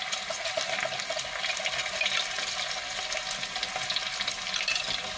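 Chopped onions and garlic-chilli paste sizzling in hot oil in a frying pan: a steady hiss with small crackles.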